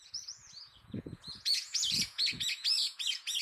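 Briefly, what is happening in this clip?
Brown-eared bulbul giving its loud, shrill "hiyo-hiyo" contact calls.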